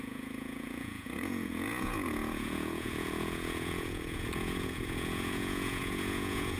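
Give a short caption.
Suzuki DR650's single-cylinder four-stroke engine running under way.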